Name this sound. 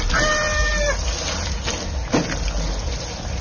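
rooster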